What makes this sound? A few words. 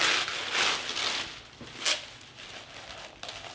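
paper filler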